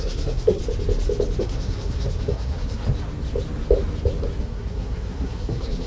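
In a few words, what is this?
polishing cloth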